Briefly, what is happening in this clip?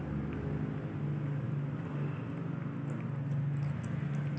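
A steady low rumbling drone, engine-like, with faint scattered crisp clicks over it.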